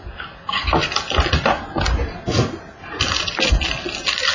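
Hands opening and handling a small baseball-card box and what is inside it: a series of sharp clicks and taps, about half a dozen, with rustling between them and the loudest click about three and a half seconds in.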